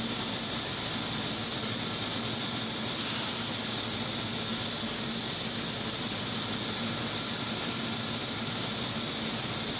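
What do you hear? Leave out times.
Steady, loud mechanical roar with a constant hum, the running noise of industrial plant machinery around the large ducting.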